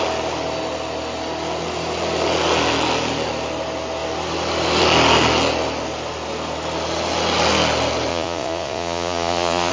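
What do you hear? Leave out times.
Stick vacuum cleaner running over a thick shag rug.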